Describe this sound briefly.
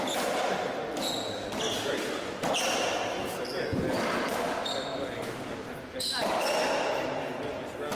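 Racketball rally: the ball struck by rackets and smacking off the court walls in quick irregular hits, with short high squeaks from shoes on the wooden floor.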